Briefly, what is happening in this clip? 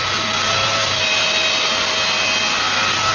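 Handheld angle grinder with a sanding disc running steadily, its motor whine over the rasp of the disc sanding wood.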